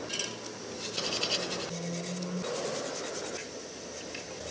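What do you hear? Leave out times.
A handheld power grinder works the slot of a steel folding-shovel hinge bracket held in a vise, with a high whine that rises and falls in pitch as it bears on the metal.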